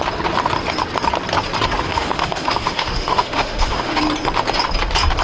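Shod hooves of a team of several mules walking on asphalt: a rapid, overlapping clip-clop.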